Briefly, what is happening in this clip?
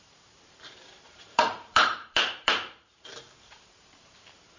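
Four sharp taps of a small hammer on a wooden hand plane, setting its blade.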